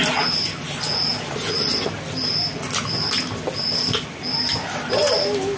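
Eating with the fingers from plates of rice and curry: soft wet smacks and clicks of chewing and of fingers in the food, with a brief voiced murmur about four and a half seconds in. Behind it, a high chirp repeats evenly about one and a half times a second.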